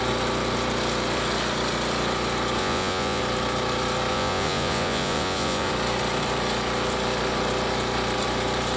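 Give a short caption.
Multi-blade chopper-shredder-grinder running steadily under load, its high-carbon steel blades grinding dry fibrous plant material, a constant loud mechanical din with a steady hum.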